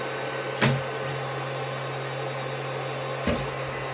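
Creality CR-10 Mini 3D printer humming steadily as it reheats to resume a print after a power cut, with two short clicks, one about a second in and one near the end.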